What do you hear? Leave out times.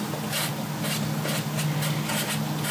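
Sharpie marker writing on paper: a few faint, short strokes as a bracketed expression is drawn, over a faint steady low hum.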